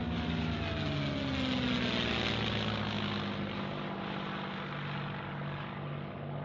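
A Merlin V-12-engined WWII propeller fighter passing overhead: the engine note drops in pitch as it goes by, loudest about two to three seconds in, then settles to a steady note as the plane banks away.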